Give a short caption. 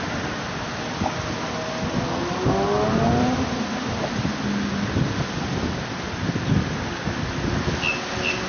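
Road traffic going by.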